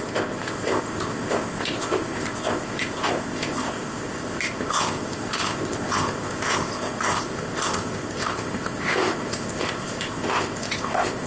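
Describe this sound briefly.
Close-miked chewing of a mouthful of rice and vegetables.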